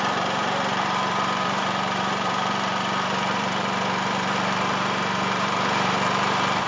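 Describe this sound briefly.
Honda EB5000 portable generator's engine running steadily.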